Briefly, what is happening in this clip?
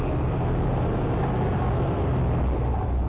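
Mack LR600 garbage truck's diesel engine running as the truck drives.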